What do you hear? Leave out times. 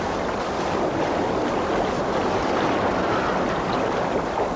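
Wind and choppy waves on a lagoon.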